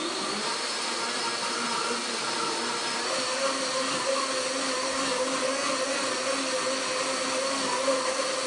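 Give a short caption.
Countertop blender running continuously, blending a thick mix of strawberries, milk and sugar into a smoothie.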